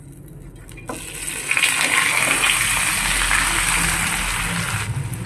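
Fish roe omelette slid from a plate into a hot oiled frying pan, turned over, and sizzling in the oil. The sizzle swells up about two seconds in and drops off sharply about five seconds in.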